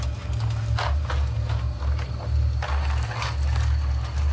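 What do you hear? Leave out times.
Toy trucks being handled and knocked about on a floor.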